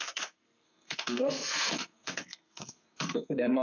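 Computer keyboard keys being tapped: a quick run of keystrokes at the start and another short run about two and a half seconds in, as text is deleted and retyped.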